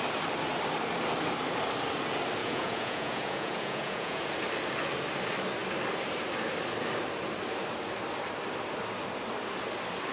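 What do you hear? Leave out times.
S-gauge model trains, a freight and an AFL Silver Flash passenger train, running on metal track.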